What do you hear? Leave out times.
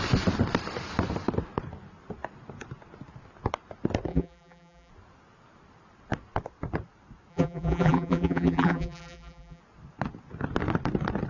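Flash floodwater gushing through a street. For most of the stretch it comes through faint and choppy, dropping in and out with scattered crackles.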